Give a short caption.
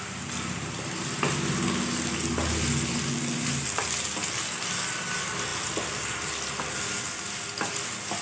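Chopped onions sizzling in hot oil in a nonstick kadai, with mustard seeds crackling and a wooden spatula stirring.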